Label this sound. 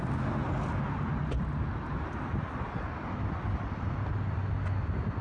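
car door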